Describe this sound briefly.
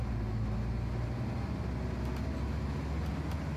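Sullivan Buses DS51, an LX59-registered single-deck bus, heard from inside the saloon while under way. The engine note rises and drops back several times as it pulls, over a steady low rumble of engine and road noise, with occasional light rattles.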